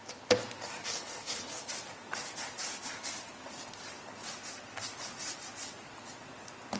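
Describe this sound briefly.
Hands rolling and pressing a soft dough log on a silicone baking mat: a run of soft rubbing strokes.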